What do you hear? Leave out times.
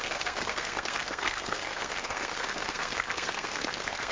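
Studio audience applauding steadily.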